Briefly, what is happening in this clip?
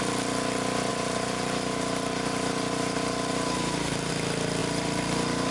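1962 Snow Bird S-262 snowblower's small gasoline engine running steadily.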